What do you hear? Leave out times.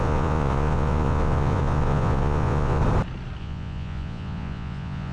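Fishing boat's inboard diesel engine running steadily with a fast, even pulse, loud and close.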